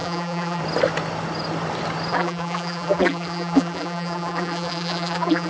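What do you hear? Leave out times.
Small waves lapping and plopping at the lake edge, with a faint steady low hum underneath.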